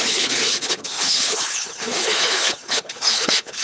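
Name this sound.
electric drill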